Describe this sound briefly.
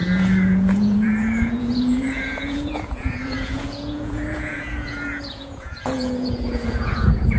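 Crows cawing again and again, over a low rumble.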